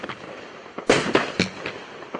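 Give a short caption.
Consumer 8-shot firework cakes (Swanky Monkey and Mustang) firing a sequence of shots.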